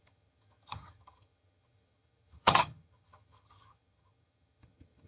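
Handling noise of a Logitech M90 optical mouse being turned over in the hand: a few light knocks and rubs about a second in, then one sharp plastic knock, the loudest sound, just before the middle, and scattered small scrapes and taps near the end.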